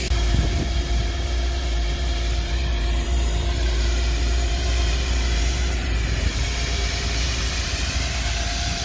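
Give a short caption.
Hydraulic excavator's diesel engine running steadily under a constant hiss, with no hammering or impacts.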